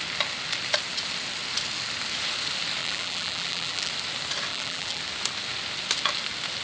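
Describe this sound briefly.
Food sizzling steadily as it fries in a pan.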